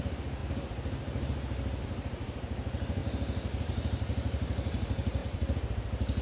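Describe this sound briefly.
Motorcycle engine running at low revs as the bike rides down a rough, rocky dirt track, growing louder as it comes closer.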